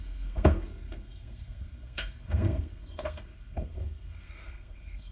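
A few separate clicks and knocks from hands handling a small metal-cased EG4 LiFePower4 communication hub and its network-style cables: one knock about half a second in, a sharp click near the middle, then a cluster of smaller knocks.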